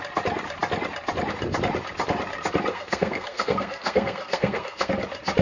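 Lister CS single-cylinder diesel stationary engine running steadily, its twin flywheels turning, with a regular beat of sharp knocks about twice a second.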